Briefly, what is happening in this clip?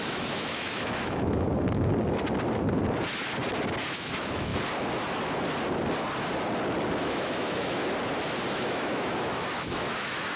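Loud, steady rush of wind buffeting the microphone during a skydive freefall.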